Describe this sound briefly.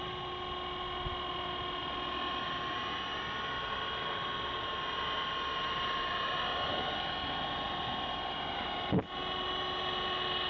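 Electric motor and single rotor of an FX052 4-channel RC helicopter whining steadily, the pitch wavering slightly as the throttle changes.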